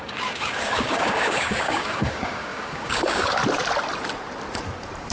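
A small hooked Kentucky bass splashing and thrashing at the water's surface as it is reeled in, loudest about two and a half seconds in.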